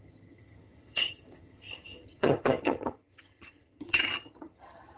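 Kitchen clatter while salting soup: a metal spoon clinking against a stainless-steel soup pot and crockery being set down on the counter. A sharp clink about a second in, a quick run of knocks around two and a half seconds, and another knock about four seconds in.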